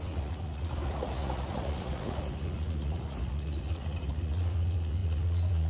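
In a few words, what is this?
boat engine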